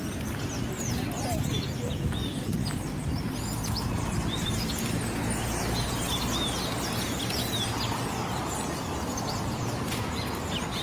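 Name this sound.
birds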